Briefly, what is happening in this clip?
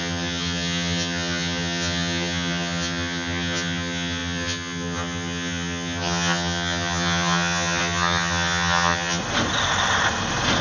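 Truck engines running under heavy load, revving with a pitch that rises and falls over and over, as a pickup strains on a tow strap to drag a semi-truck stuck in mud. Scattered sharp clicks are heard throughout.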